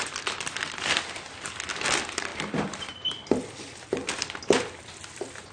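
Large plastic Ziploc freezer bag crinkling and rustling as it is handled and opened for seasoned ground sausage meat, with a few soft knocks past the middle as the meat is scooped in.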